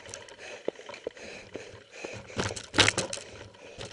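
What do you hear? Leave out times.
Mountain bike ridden over rough forest singletrack, heard from its handlebar: a continuous clatter of the bike's parts, broken by irregular sharp knocks as it hits bumps.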